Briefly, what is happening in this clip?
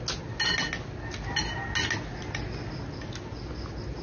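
Eating utensils clinking against a plate during a meal.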